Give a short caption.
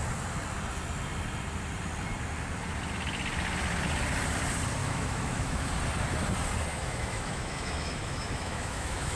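Road traffic noise from cars and motorbikes passing.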